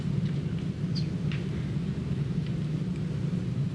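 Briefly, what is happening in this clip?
Steady low background hum of a meeting room, with scattered faint clicks and ticks.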